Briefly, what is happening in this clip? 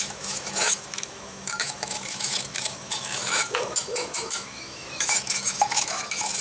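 Small spice jar of garlic powder shaken over a bowl, making bursts of rattling and clicking as the powder is knocked out through the lid.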